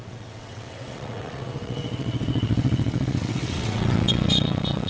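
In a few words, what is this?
motorcycles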